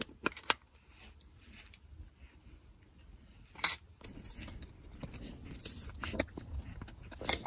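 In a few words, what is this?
cordless drill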